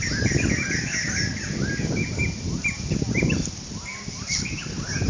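Small birds chirping over and over, quick short calls that slide up and down, over a low, uneven rumble.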